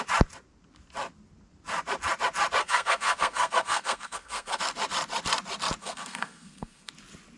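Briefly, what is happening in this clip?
A hand saw cutting through a wooden pole in quick, even strokes, in two runs with a short pause between.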